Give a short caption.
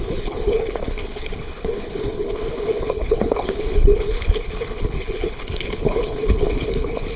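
Muffled underwater noise heard from below the surface.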